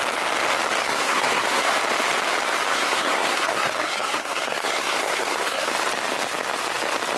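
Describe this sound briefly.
Steady heavy rain hissing down onto muddy ground.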